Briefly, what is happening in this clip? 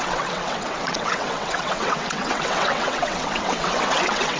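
Steady running water: a continuous rush dotted with many small splashes and trickles.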